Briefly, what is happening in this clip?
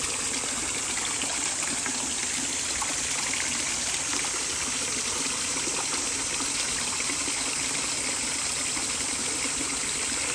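Water flowing steadily, like a stream running over stones, an even rushing sound that does not change.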